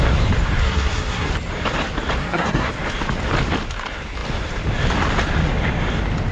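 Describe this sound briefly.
Wind buffeting the microphone over the rumble of a mountain bike descending a dirt trail at speed, with frequent knocks and rattles as it hits roots and rocks.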